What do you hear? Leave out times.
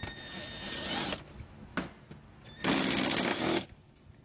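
Cordless power driver backing out small 7 mm bolts from a fender-well cover.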